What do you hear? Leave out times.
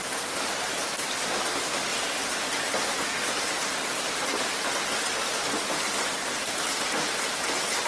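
Steady rain falling on a roof: a continuous hiss with many sharp individual drop impacts scattered through it.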